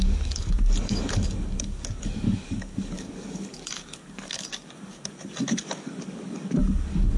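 A bunch of motorcycle keys jangling and clicking in a gloved hand as the key is fitted to the ignition, many light metallic clicks. A low rumble drops away partway through and comes back suddenly near the end.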